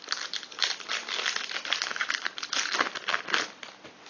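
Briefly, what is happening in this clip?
Foil Pokémon Black & White booster pack being torn open and handled, its wrapper crinkling irregularly throughout.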